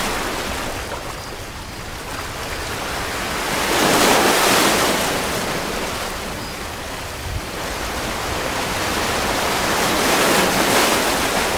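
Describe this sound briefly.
Sea waves washing in and drawing back: a rushing surf noise that swells and fades slowly.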